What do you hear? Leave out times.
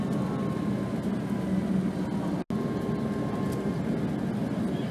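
Steady low rumble of a coach's engine and tyres, heard from inside the bus at highway speed.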